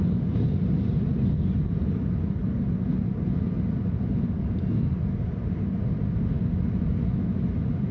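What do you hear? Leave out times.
Steady low rumbling noise with no distinct events, picked up by an outdoor wildlife camera's microphone.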